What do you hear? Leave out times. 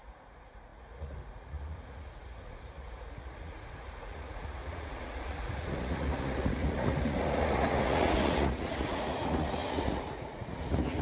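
A Class 50 diesel-electric locomotive coasting past, hauling a rake of Mk3 HST coaches.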